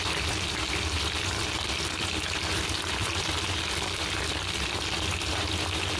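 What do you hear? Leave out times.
Chicken pakoras deep-frying in hot oil in a karahi: a steady sizzle full of small crackles. A spoon is stirring and turning the pieces now and then, giving a few sharper ticks.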